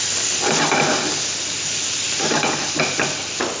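Baby squid rings sizzling in very hot olive oil in a frying pan, a steady hiss that turns briefly louder about a second in and again around three seconds.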